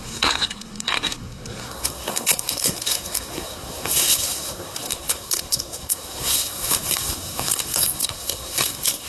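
Digging in stony soil for earthworms: irregular scrapes, crunches and small clicks of earth and stones being broken up and turned over.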